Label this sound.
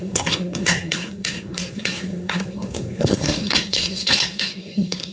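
cutlery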